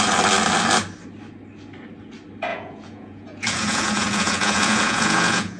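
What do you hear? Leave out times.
Electric arc welding steel.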